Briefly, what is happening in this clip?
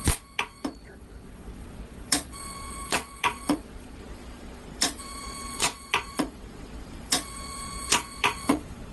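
Orion 100C micro-arc welder firing a series of tack welds up a seam in titanium 6-4 plates, 16 joules per weld, in touch-detect mode where each touch of the electrode sets off a discharge.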